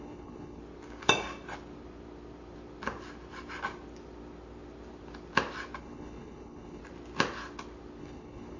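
Chef's knife slicing through a steamed roll of colocasia (taro) leaves and striking a plastic cutting board: four cuts about two seconds apart, each followed by a lighter tap.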